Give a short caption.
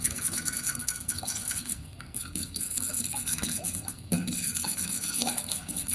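Eggs being beaten by hand in a ceramic bowl.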